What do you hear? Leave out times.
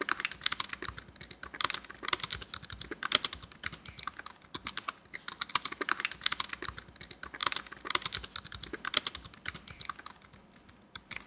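Typing on a laptop keyboard.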